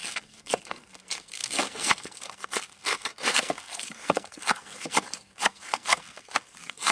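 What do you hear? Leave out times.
Knives and cleavers shredding cabbage on wooden chopping boards: a quick, irregular run of sharp chops and crisp crunches from several people cutting at once.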